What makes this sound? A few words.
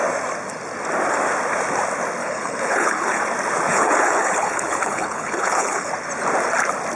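waves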